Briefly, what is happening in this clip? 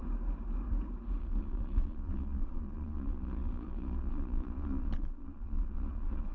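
Wind buffeting the microphone of a camera on a moving road bike, mixed with the hum of the tyres on asphalt: a steady low rumble with a couple of faint ticks.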